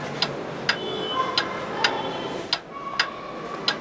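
A clock ticking steadily, about two ticks a second.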